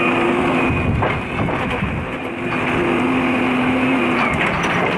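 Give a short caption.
Crane engine and hoist running steadily while lifting logs, a droning hum whose pitch steps up and down.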